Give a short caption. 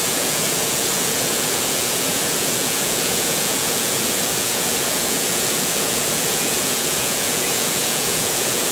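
Mountain river rushing over stones: a steady, even roar of water.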